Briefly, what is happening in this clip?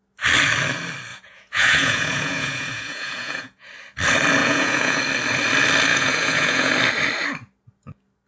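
A voice actor performing cat-monster vocal sounds: a string of separate guttural growls, grunts and breathy creature noises, each cut off to silence.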